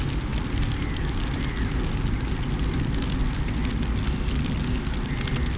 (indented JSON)
{
  "title": "Utena, Lithuania, under the umbrella",
  "date": "2021-04-01 16:30:00",
  "description": "strangely, 1st April, snow is falling down and I standing under the umbrella with ambisonic headset listening to quarantine town...",
  "latitude": "55.51",
  "longitude": "25.59",
  "altitude": "113",
  "timezone": "Europe/Vilnius"
}